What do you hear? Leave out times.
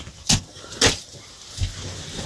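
A series of sharp clicks and knocks at irregular intervals.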